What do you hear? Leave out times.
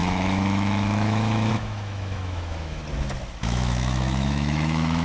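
Land Rover Series pickup's engine revving hard under load in four surges, the revs falling away between them, as it climbs a muddy slope with its wheels spinning.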